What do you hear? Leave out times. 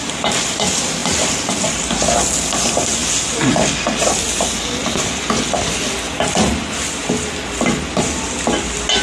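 Wooden spatula stirring okra and potato in a stainless steel pot, with a soft sizzle from the frying vegetables and a few sharp knocks of the spatula against the pot.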